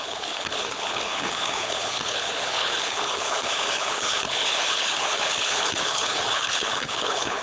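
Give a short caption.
KATO N-gauge model train running on its track: a steady whirring rattle with many light clicks of the wheels over rail joints.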